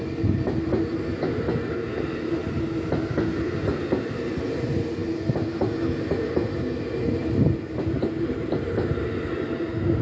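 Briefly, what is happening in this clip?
Seibu 6000 series electric train pulling away from a station.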